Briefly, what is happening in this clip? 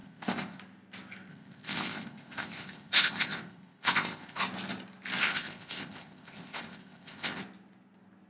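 Foil booster-pack wrapper crinkling and crackling in the hands.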